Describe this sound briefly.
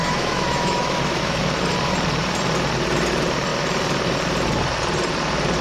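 Cordless reciprocating saw cutting a slot into a seized brake or clutch pedal bush from a 1955 Fordson Major, running steadily under load.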